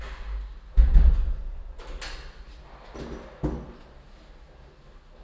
klanginstallation und toilettenalltag in der vw autostadt
soundmap:
social ambiences, topographic field recordings